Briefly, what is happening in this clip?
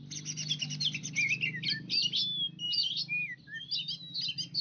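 Oriental magpie-robin (kacer) singing loudly and almost without pause in full fighting mode: a varied stream of whistled notes and sliding phrases broken by fast, buzzy rattles.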